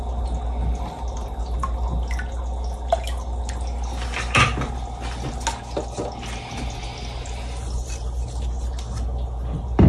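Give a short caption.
Water dripping and trickling around aquarium fry tubs, with scattered light clicks, over a steady low hum.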